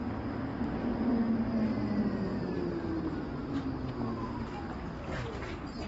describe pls
Sound effects > Vehicles
11tram tostopkaleva
A tram is slowing down to a full stop in Kaleva, Tampere. At the very end the breaks are squeaking very loudly. Recorded on a Samsung phone.